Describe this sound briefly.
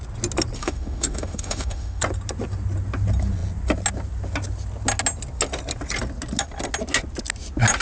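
Irregular metallic clinks, knocks and scrapes as a Subaru Outback's coolant pipe is wiggled and worked free from under the raised engine.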